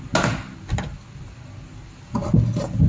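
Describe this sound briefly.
Clear plastic food containers and a cut squash half being handled on a kitchen counter: a string of knocks and clatters.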